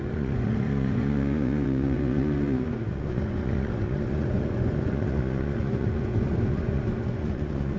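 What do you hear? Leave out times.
Husqvarna Svartpilen 401's single-cylinder engine under way.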